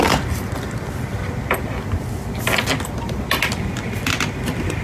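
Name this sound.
desk clicks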